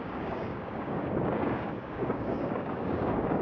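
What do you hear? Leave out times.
Laser sailing dinghy moving fast at about 6 to 8 knots: a steady rush of water and spray along the hull, mixed with wind buffeting the microphone. There are occasional short sharp knocks.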